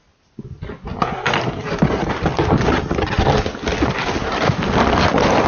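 A cardboard box being opened and tipped, with sealed plastic bags of Lego pieces crinkling and clicking against the cardboard and each other. It starts after a near-silent first second and grows steadily louder.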